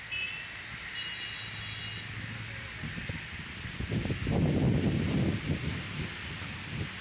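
Wind blowing across the microphone outdoors, a steady low rumble that swells into a stronger gust about halfway through, with a few faint high chirps early on.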